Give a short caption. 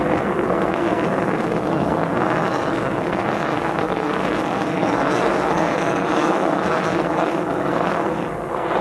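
Grumman F-14 Tomcat's twin jet engines at takeoff power as it climbs away, a loud steady roar with a slow downward-sweeping whoosh through it as the jet recedes.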